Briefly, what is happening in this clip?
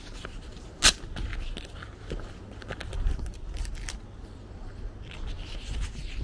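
Footsteps crunching on a dirt-and-gravel lane, faint and irregular.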